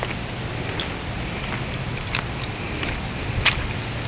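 Footsteps on sandy ground and dry leaves: a few faint, uneven crunches and clicks over a steady outdoor background, the sharpest near the end.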